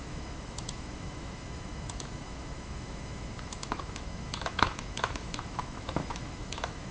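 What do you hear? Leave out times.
Scattered clicks of a computer keyboard and mouse, a few at a time in small clusters, over a steady faint hum and hiss.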